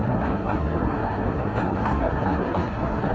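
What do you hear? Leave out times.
Railway passenger coach running along the line: a steady rumble of rolling wheels with frequent, irregular clicks as the wheels pass over rail joints.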